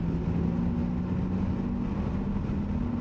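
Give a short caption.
Audi S4 engine heard from inside the cabin while being driven hard on a race track, over steady wind and tyre noise.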